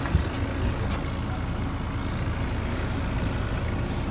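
Car engine idling steadily, a low rumble, with a few faint knocks of things being handled in the trunk.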